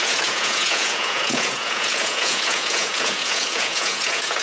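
Hot Wheels Criss Cross Crash track set running, very noisy: its battery-powered boosters whir steadily as spinning rubber rollers fling die-cast toy cars around the plastic loops. A dense, fast rattle of cars clattering on the track runs through it.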